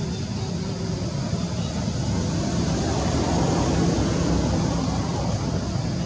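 Steady low rumbling background noise, growing a little louder in the middle.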